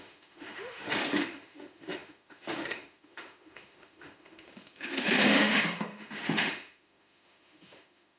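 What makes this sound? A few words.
plastic toys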